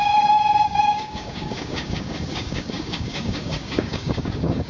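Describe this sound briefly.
Steam-hauled train running along the line, with a steady rumble and a quick, even clatter of the wheels, heard from an open carriage window.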